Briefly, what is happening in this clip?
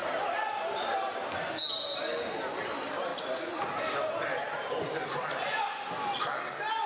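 Basketball dribbled and bouncing on a hardwood gym floor during live play, amid steady, echoing chatter and shouts from players and spectators in the gymnasium.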